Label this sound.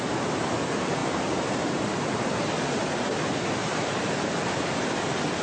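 river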